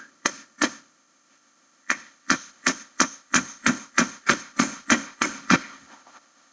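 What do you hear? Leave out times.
Hatchet struck against wood, knocking flat wooden antler pieces into slots in a log.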